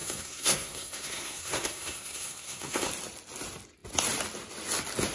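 Thin plastic bag rustling and crinkling as a plastic hubcap is worked out of it, with several sharper crackles.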